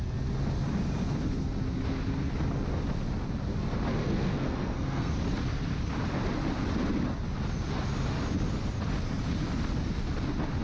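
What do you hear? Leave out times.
Heavy, steady wind buffeting on the microphone while riding, with a faint engine hum underneath.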